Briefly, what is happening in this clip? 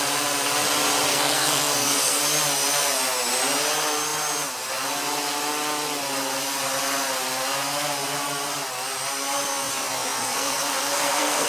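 Quadcopter's electric motors and propellers buzzing as it hovers, the pitch wavering up and down as the motor speeds change, with a thin high whine above.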